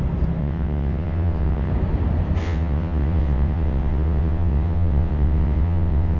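Volvo FH460 LNG truck's engine and road noise heard from the cab: a steady low drone while the semitrailer is driven along. A short hiss about two and a half seconds in.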